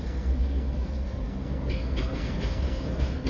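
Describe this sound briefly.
Freight cars of a CSX train (boxcars and covered hoppers) rolling past at close range: a steady low rumble of steel wheels on rail, broken by repeated sharp clacks of the wheels.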